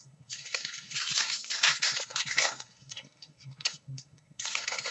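A trading card pack wrapper being torn open and crinkled by hand. There is a long run of crackling in the first half, a few scattered crinkles, and another short burst near the end.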